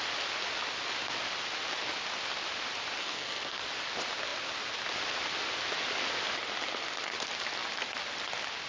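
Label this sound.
rain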